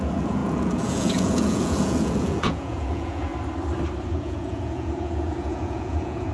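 A pellet grill's metal lid shutting with a single knock about two and a half seconds in, over a steady low rumble.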